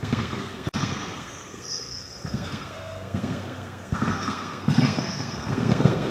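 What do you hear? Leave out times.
Basketball bouncing on a hardwood gym floor.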